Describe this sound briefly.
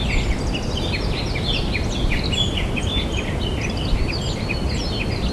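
Rainforest bird chorus: many birds chirping and twittering at once in a dense, unbroken chatter, over a steady background hiss.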